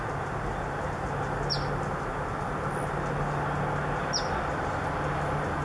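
Black phoebe giving three sharp, short chip calls, each falling quickly in pitch, a couple of seconds apart, over a steady low background rumble.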